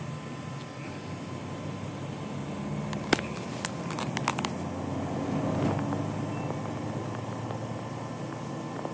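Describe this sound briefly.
Running noise inside a moving vehicle's cabin: a steady engine and road rumble.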